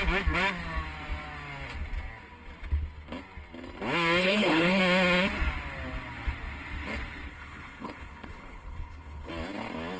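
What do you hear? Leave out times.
2012 Husqvarna CR125/144 two-stroke motocross engine revving hard through the gears, its pitch climbing again and again, with quieter lulls off the throttle between loud pulls. A hiss of wind runs over the onboard microphone.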